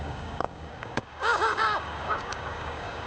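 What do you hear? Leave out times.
Sharp crack of a cricket bat striking the ball.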